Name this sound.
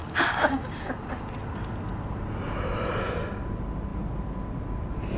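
sigh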